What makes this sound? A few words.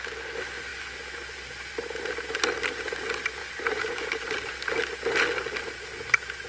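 wind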